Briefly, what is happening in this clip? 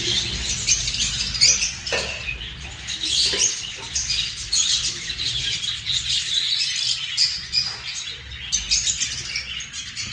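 Many caged lovebirds chattering together, a dense, continuous stream of high-pitched chirps and squeaks with no pause.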